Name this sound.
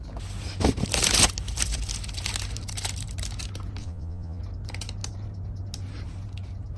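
piping bag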